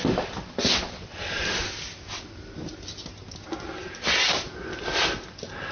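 Small puppies moving about on a laminate floor: light clicking and pattering of claws, with a few short, louder scuffling noises.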